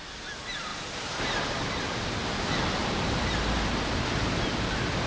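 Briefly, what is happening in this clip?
Surf breaking on a sandy beach.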